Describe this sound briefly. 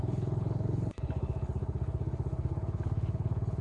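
A car driving, with a loud engine and road noise as a heavy low rumble that pulses quickly and evenly.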